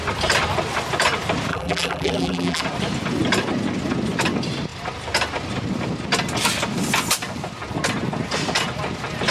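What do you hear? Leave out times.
2 horsepower New Holland hit-and-miss engine running.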